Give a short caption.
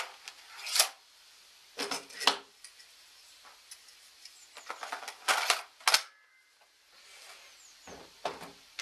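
Sharp plastic-and-metal clicks, clacks and rattles in irregular bunches as a Paslode cordless framing nailer is handled and its magazine worked by hand.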